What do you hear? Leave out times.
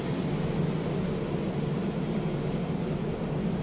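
Mexico City Metro rubber-tyred train standing at a station: a steady hum from its motors and equipment.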